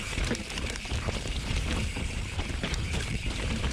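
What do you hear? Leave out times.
Capra mountain bike descending a bone-dry dirt singletrack: a steady low rumble of wind buffeting the camera microphone, with tyre noise and scattered knocks and rattles from the bike over roots and stones.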